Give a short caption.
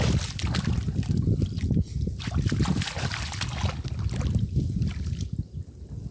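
Water sloshing and splashing in irregular bursts, as from hands and bodies working in shallow water.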